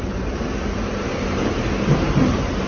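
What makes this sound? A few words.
background rumble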